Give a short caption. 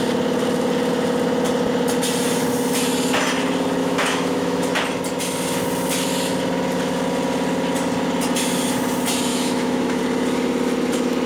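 Pneumatic vertical form-fill-seal pouch packing machine with a servo auger filler running, packing 500 g pouches of gram flour (besan).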